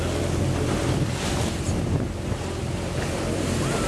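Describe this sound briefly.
A boat's motor runs with a steady hum under the wash of choppy sea and surf breaking against a rock. Wind buffets the microphone.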